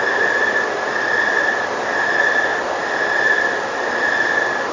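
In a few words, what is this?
cricket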